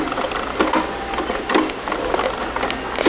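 Light, scattered clicks and taps of small plastic toy pieces being handled, about seven in all at uneven intervals.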